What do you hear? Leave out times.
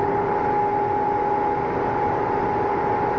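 Steady machine drone with a constant hum, unchanging in level and pitch throughout.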